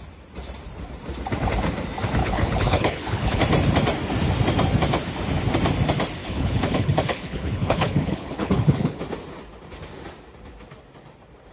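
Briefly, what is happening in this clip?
JR Shikoku 8000 series electric limited-express train passing close at speed, its wheels clattering over the rail joints, with a thin high whine throughout.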